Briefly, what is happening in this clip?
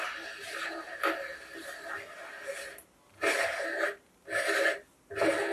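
Metal locking ring and perforated plate of a hand-cranked cast-iron meat grinder being twisted and worked loose, scraping in a series of short grating bursts with a couple of sharp metal clicks.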